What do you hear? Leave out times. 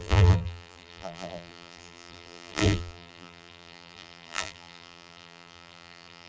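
Bamboo poles being handled and knocked together.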